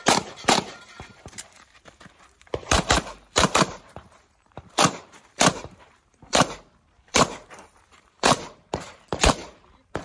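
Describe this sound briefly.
STI DVC-L .40-calibre pistol firing rapid strings of shots, mostly in quick doubles, with short breaks between strings as the shooter moves between positions during a stage.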